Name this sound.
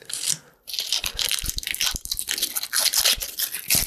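foil wrapper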